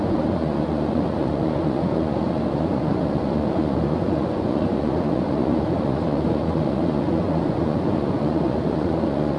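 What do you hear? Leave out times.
Jet airliner cabin noise in cruise: a steady, even rush of engine and airflow noise, strongest low down, with no change in pitch or level.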